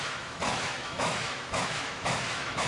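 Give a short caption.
Steam locomotive chuffing as it pulls away.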